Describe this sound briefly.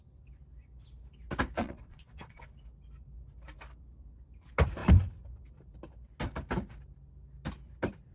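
Pieces of firewood knocking against each other as they are picked from a pile and loaded into a wagon.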